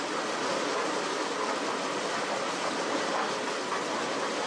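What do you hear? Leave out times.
Small diesel-engine cement mixer running.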